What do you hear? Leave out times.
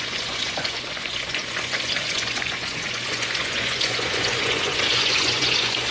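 Breaded chicken fried steak frying in hot oil in a skillet.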